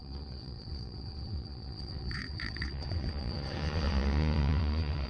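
Steady high-pitched insect trill, like a cricket's, with two short chirps near the middle. About three and a half seconds in, rubbing and handling noise from hands holding the frog near the microphone swells up and becomes the loudest sound, then fades.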